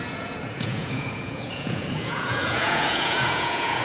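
Indoor futsal play on a hardwood gym floor: the ball being kicked and dribbled, and shoes scuffing and squeaking, echoing in a large hall. The sound grows louder and busier about halfway through.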